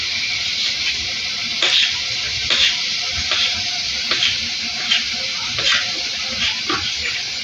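Knife cutting dough into small pieces, the blade tapping on a granite countertop about once a second, over a steady hiss.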